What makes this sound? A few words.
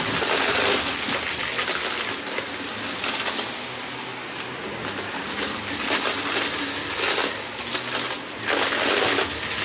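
vacuum cleaner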